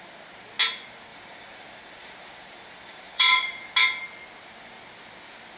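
Three short metallic clinks with a brief ring from a metal ladder buckle being handled on a lashing strap: one about half a second in, then two close together about half a second apart, the first of these the loudest.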